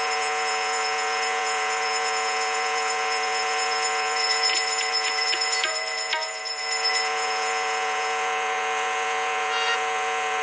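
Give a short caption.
A steady, unchanging drone of many held tones at once.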